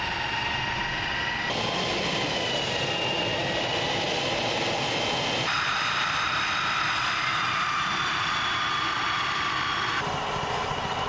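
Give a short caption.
M1 Assault Breacher Vehicle's gas turbine engine running with a steady high whine over a low rumble.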